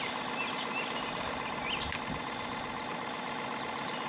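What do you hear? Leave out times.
A boat motor runs with a steady hum.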